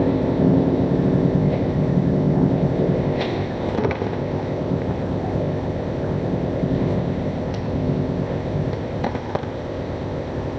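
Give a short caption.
Hurricane-force wind blowing hard and steadily, buffeting the microphone with a deep rushing noise that eases and builds again.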